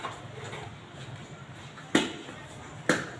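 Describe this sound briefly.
A handful of sharp knocks at uneven intervals.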